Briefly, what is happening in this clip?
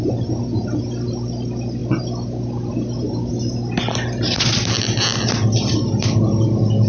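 Aquarium pump humming steadily.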